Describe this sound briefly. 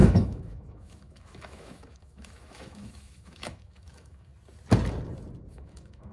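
A cardboard shipping box being cut open with a pocket knife and handled on a wooden plank floor.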